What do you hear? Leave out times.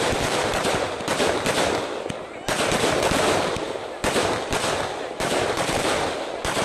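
Multi-shot aerial firework cakes (sky shots) going off in a rapid, continuous barrage of launches and bangs, with dense crackling.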